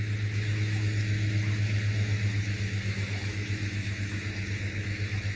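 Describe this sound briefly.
Steady low hum of an idling engine, with a fast, even throb.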